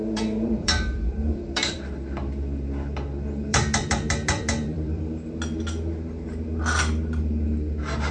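A metal spoon clinking and scraping against a stainless steel pan of simmering beef-and-mushroom gravy as it is stirred: single clinks about a second apart, a quick run of about seven taps around three and a half seconds in, and a short rasping scrape near the end. A steady low hum runs underneath.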